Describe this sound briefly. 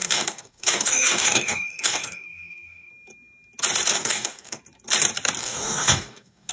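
Typewriter keys being struck in quick runs of clacking strokes, with short pauses between bursts.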